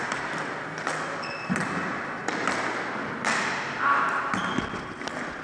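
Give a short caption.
Floor hockey play on a hardwood gym floor: sticks clacking against the ball and the floor in quick, irregular knocks, with short sneaker squeaks, all echoing in the hall.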